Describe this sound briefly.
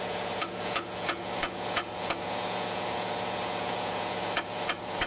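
Sharp metal taps as a tool knocks a ringed piston down into the cylinder bore of a 1939 Farmall F-20 engine, working the piston rings past the bore's edge.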